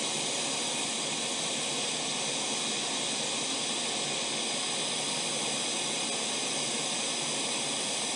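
Hot air rework station blowing a steady hiss of hot air through its nozzle onto a newly placed surface-mount chip, melting the solder under its pins.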